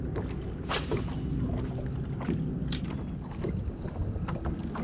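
Wind buffeting the microphone over a low steady hum, with a few sharp clicks and knocks; the brightest, about a second in, is followed by a short high hiss.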